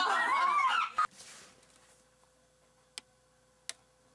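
Boys' high-pitched, honking, shrieking laughter in quick bursts, cut off abruptly about a second in. It is followed by a faint steady hum with two sharp clicks.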